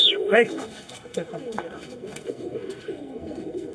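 Domestic pigeons cooing, low wavering coos from several birds overlapping throughout.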